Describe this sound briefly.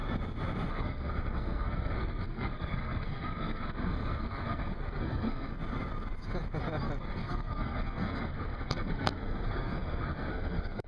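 Steady road and wind noise from a moving car.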